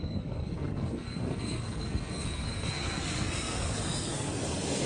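Jet engines of a twin-engine wide-body airliner passing low overhead on landing approach. A steady high whine sits over a roar that grows fuller and brighter as the plane comes overhead near the end.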